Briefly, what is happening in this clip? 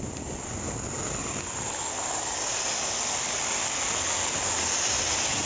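Airbus A380's jet engines running as the airliner rolls along a flooded runway, mixed with gusty wind on the microphone and the rushing hiss of spray. The level swells and dips with the gusts.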